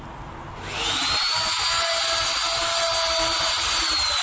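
Dongcheng electric router spinning up about a second in and running at speed with a steady high whine as its V-groove bit cuts a groove along an aluminium composite cladding panel; near the end the motor is switched off and its whine starts to fall.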